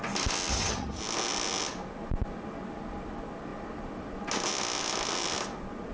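MIG welder arc crackling in three short bursts, the second close after the first and the third longer, welding a seam between two pieces of sheet steel with the wire laid down into the gap. A couple of sharp clicks fall between the second and third bursts, over a steady low hum.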